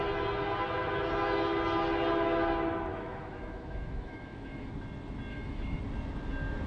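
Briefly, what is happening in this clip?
Canadian National freight locomotive's air horn sounding the grade-crossing signal, long, long, short, long, as a multi-note chord.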